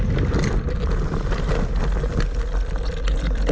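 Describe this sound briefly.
Qiewa Qpower electric scooter riding over a rough dirt track: a steady whine over a heavy low rumble, with many small knocks and rattles from the bumpy ground.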